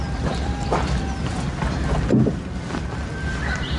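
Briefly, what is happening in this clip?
Scattered light knocks and clicks.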